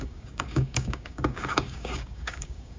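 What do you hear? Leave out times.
A scatter of faint rustles and soft taps: card stock and a clear acrylic stamp block with a mounted rubber stamp being handled and lined up on a craft mat.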